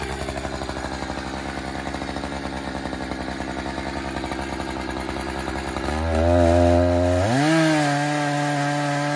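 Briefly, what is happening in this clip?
Echo CS-590 TimberWolf two-stroke chainsaw running under load, cutting through a poplar log.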